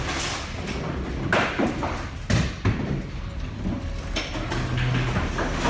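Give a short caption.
Sharp knocks and bangs inside a ship's bridge as the vessel rolls heavily in rough seas, several of them at uneven intervals over a steady low rumble of the ship.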